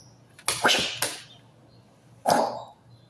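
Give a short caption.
A man's sharp, breathy mock kung-fu cries.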